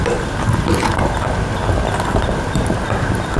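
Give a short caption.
A metal spoon stirring semolina pancake batter in a bowl to break up lumps.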